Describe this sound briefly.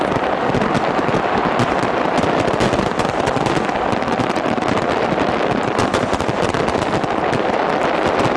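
Large fireworks display.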